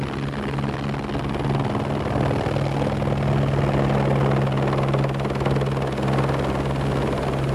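Helicopter in flight heard from inside its cabin: a steady drone of engine and rotors, a low hum under a rushing noise, growing a little louder about two seconds in.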